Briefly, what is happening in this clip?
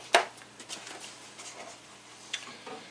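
Plastic latches of a hard-shell scan-tool carrying case snapping open.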